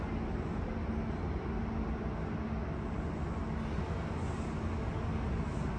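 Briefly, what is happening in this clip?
Kintetsu electric train at a station platform: a steady rumble with a constant low hum, the level unchanging throughout.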